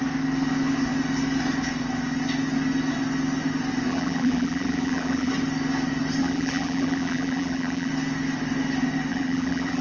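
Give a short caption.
A small engine running steadily at constant speed: a low, even hum with a faint high whine over it, and a few light knocks.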